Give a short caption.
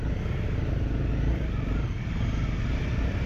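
Small dual-sport dirt bike engines running on the move, their pitch rising and falling with the throttle, over a heavy low rumble. The sound cuts out for an instant late on.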